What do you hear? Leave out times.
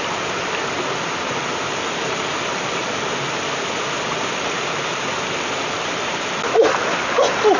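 Steady rushing of river water.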